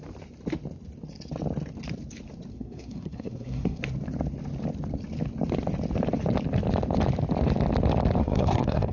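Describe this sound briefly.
Wind buffeting the microphone while a bicycle's tyres and frame rattle over a dirt trail.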